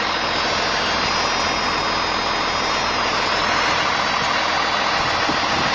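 A 1997 Dodge Ram 2500's 5.9-litre Cummins turbo-diesel inline-six idling steadily.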